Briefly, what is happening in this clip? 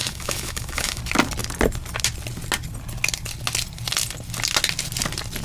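Blocks of gym chalk being snapped and crushed by hand: irregular sharp cracks and dry crunching as the blocks break and the chunks crumble between the fingers, with a few louder snaps. A faint steady low hum runs underneath.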